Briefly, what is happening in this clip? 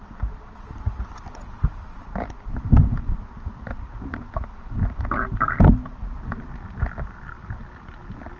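Muffled underwater sound picked up by a GoPro in its waterproof housing: low rumbling water noise with irregular knocks and thumps.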